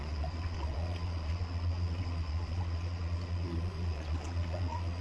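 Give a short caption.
Harbour ambience: a steady low rumble, with a thin steady high whine and a few faint short chirps.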